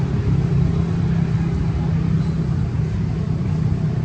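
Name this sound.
engine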